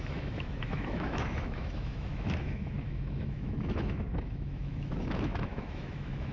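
Wind buffeting the microphone on a rigid inflatable boat running fast over choppy sea, a loud steady rumble, broken several times by sharp splashes as the hull meets waves and throws up spray.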